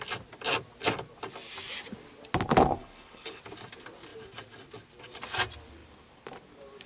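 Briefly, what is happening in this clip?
Hand ratchet and socket clicking in quick bursts as the radio's mounting bolts are backed out.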